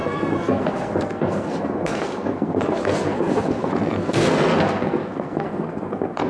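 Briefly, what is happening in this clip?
New Year's Eve fireworks and firecrackers going off: an irregular run of bangs and crackles.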